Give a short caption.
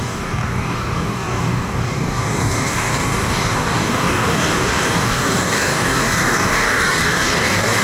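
Road and traffic noise around a car in slow highway traffic, getting gradually louder.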